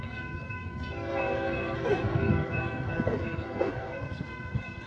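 Diesel locomotive horn sounding one long blast as a BNSF freight train approaches a grade crossing. The blast starts about a second in and stops just before the end, over the steady ringing of the crossing-signal bell and a low rumble from the train.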